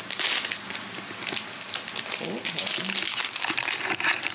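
Thin plastic packaging bag crinkling and crackling in irregular bursts as it is handled and opened.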